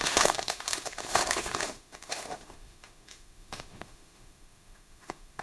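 Foil trading-card pack wrapper crinkling as it is torn open and crumpled, dense for about two seconds. Then sparse, quieter clicks and rustles of the cards being handled and slid through the hands.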